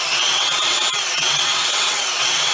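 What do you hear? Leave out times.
Circular saw cutting into the wood of an old Langstroth deep hive box, forced through a nail embedded in the wood.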